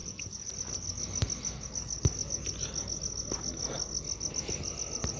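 A steady, high-pitched insect trill, cricket-like and rapidly pulsing, runs on unbroken, with a few faint clicks over it.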